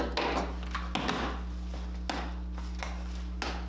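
Rummaging in a cardboard shipping box: rustling of packing and contents, with a series of light, irregular knocks of cardboard and items against the box and counter.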